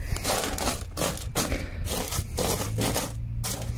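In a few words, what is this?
gravel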